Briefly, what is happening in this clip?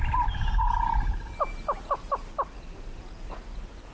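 Southern yellow-billed hornbill calling.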